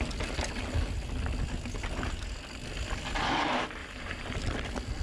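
Santa Cruz Megatower enduro mountain bike rolling fast down a dirt and gravel trail: a steady low rumble of tyres on the ground with many small clicks and rattles from gravel and the bike. There is a short hiss about three and a half seconds in.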